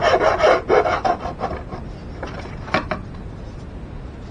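Quick back-and-forth strokes of a hand file rasping the edge of a thin wooden sail piece, about five strokes a second, dying away about two seconds in. A single sharp tap follows about a second later.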